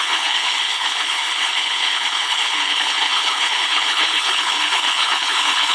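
Tecsun DR-920C portable radio's speaker giving out steady static and hiss, tuned to about 870 kHz on the medium-wave (AM) band. A weak, distant station lies buried in the noise.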